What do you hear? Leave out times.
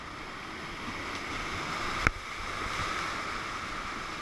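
Whitewater rushing past a kayak, growing louder as it runs the rapid into a waterfall, with a few sharp knocks.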